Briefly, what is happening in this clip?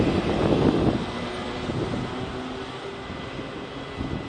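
Taiwan Railways General Electric E42C electric locomotive hauling a passenger train closely past: a rumble with a pitched hum that climbs as the locomotive goes by.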